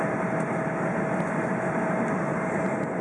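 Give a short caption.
Steady cabin noise inside a Boeing 777-300ER airliner descending on approach: the even rush of airflow and engine noise.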